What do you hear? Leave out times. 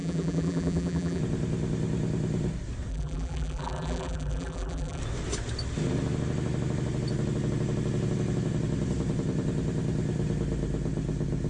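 Heavy truck's diesel engine running under way, heard from the cab. Its steady low note dips and changes pitch several times.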